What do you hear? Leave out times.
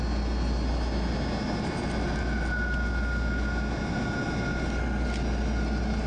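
Interior ride noise of a BART train at speed: a loud, steady rumble with a low hum.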